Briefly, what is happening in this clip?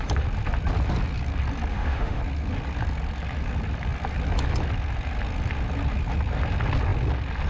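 Wind buffeting the microphone of a camera riding on a mountain bike, with the tyres rolling over sandstone slickrock and dirt.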